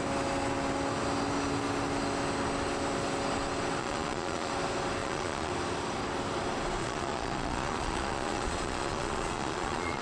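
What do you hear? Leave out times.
Caterpillar C7 diesel engine running with its PTO-driven hydraulic pump powering a Hiab 122B2 knuckleboom crane as the boom unfolds and lifts.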